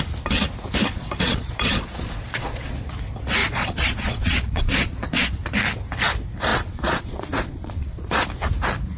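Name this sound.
hoof rasp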